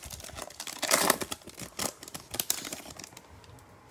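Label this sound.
card pack wrapper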